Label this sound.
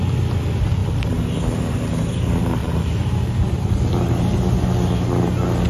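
engine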